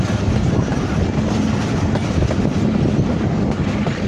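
Moving passenger train heard from an open carriage window: a steady, loud rumble of the wheels running on the rails.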